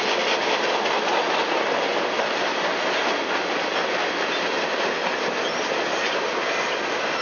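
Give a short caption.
A long mixed freight train's cars rolling steadily past, their steel wheels clattering over the rail in a rapid, continuous clickety-clack.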